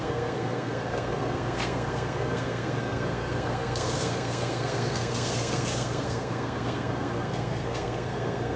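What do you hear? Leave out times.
Steady machine hum from kitchen equipment such as a fan or refrigeration unit, with a few faint clicks.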